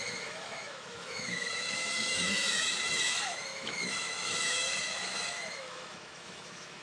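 Electric winch on an off-road 4x4 whining under load in three pulls of about two seconds each, stopping about five and a half seconds in. The truck's engine runs underneath, its pitch rising and falling.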